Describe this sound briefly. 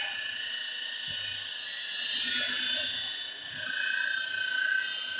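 Electric rotary polisher spinning a buffing pad over car paint during rubbing-compound polishing, a high-pitched whine that wavers a little in pitch.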